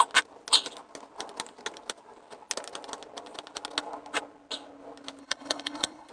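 Knife whittling a wooden blank: many quick, short shaving and scraping strokes of the blade on the wood in rapid, irregular succession, the pace quickened by sped-up footage.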